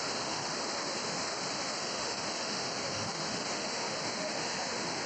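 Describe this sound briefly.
Shaki waterfall, a wide cascade pouring over a rock face: a steady rush of falling water.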